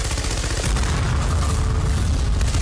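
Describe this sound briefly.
Film action-scene soundtrack of loud, continuous gunfire and explosions.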